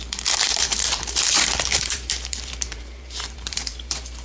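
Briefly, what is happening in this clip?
Foil Digimon Card Game booster pack crinkling as it is handled and torn open.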